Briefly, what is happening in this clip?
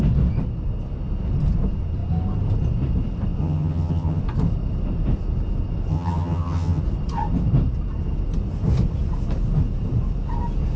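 Running noise of a KiHa 85 series diesel multiple unit heard on board: a steady low rumble with scattered clicks from the track and faint brief squeaks.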